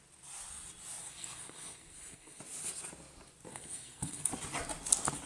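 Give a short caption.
Cardboard carton flaps handled and rubbed.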